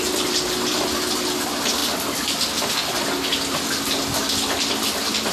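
Steady rushing noise of water, even and unbroken, with a faint low hum that comes and goes beneath it.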